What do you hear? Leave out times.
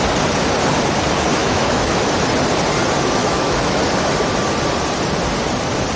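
Steady rushing of a mountain torrent: an even, unbroken noise of fast-flowing water.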